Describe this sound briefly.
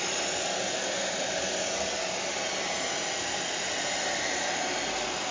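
Hair dryer running continuously at a steady speed: an even rushing blow of air and motor noise that does not change.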